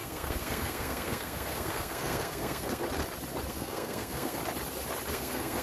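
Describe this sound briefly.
Heavy wind buffeting the microphone aboard a boat on choppy water: a gusty, uneven rushing noise with a strong low rumble.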